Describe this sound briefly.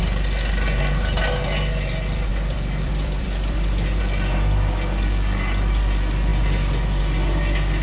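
Cat 289D3 compact track loader's diesel engine running steadily under work, with mechanical clatter and rattling over the engine hum.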